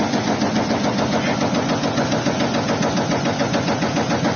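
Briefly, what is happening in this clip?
Paper honeycomb core laminating machine running at speed, its blade shaft cutting in a rapid, even chatter of clacks over the hum of the drive.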